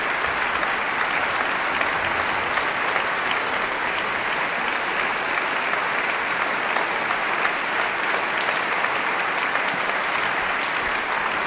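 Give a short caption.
Concert audience applauding.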